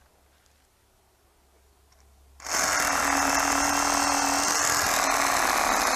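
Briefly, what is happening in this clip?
Ryobi compact one-handed cordless reciprocating saw cutting a thick, fresh pine limb with a pruning blade. The branch is over the 3 inches the compact saw is normally used for.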